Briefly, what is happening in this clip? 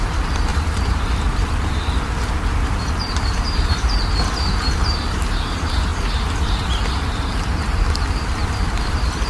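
Steady rain falling on a corrugated roof, with runoff pouring off the roof edge and splashing down.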